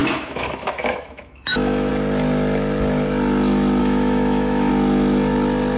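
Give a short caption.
Ice cubes clinking into a glass in three short bursts.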